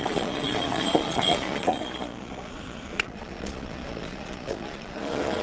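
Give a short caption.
Street ambience: scattered, indistinct voices of people nearby.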